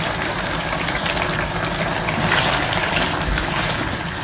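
Chicken and tomato masala bubbling steadily in a karahi while oil is poured in from a bowl.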